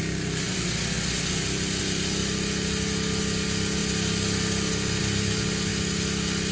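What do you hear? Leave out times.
MTD snowblower's Tecumseh engine running steadily under load while throwing heavy wet snow.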